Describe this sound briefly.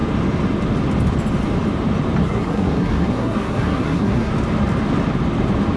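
Steady road noise of a car driving along a motorway: an even mix of tyre and engine noise with no changes.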